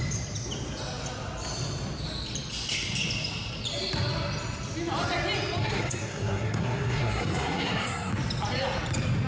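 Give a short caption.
Basketball game in a large gym hall: voices calling out over the ball bouncing and knocking on the hardwood court.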